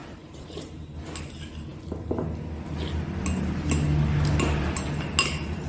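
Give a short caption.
Metal spoon clinking against a small ceramic bowl while eating, in a scattering of separate sharp clinks over a low steady hum.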